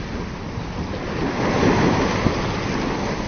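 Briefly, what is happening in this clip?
Beneteau Idylle 13.50 sailing yacht's hull rushing through choppy sea under sail, the bow wave and spray hissing along its side, with wind buffeting the microphone.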